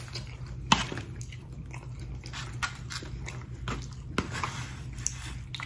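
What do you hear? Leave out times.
A person eating close to the microphone: chewing and mouth sounds.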